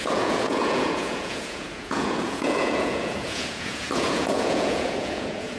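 A doubles tennis rally: ball bounces and racket strikes on the tennis ball in three quick bounce-then-hit pairs about a second and a half apart, each one echoing in a large indoor tennis hall.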